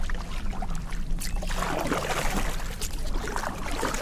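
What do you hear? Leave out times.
Kayak paddle working the water.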